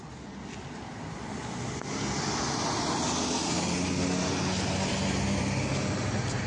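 A road vehicle drives past close by in street traffic. Its engine and tyre noise grow louder to a peak about three and a half seconds in, then ease off slightly. There is one sharp click about one and a half seconds in.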